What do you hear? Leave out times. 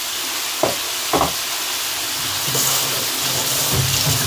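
Fish deep-frying in a pot of hot oil: a steady sizzle.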